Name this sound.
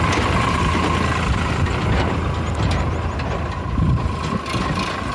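tractor engine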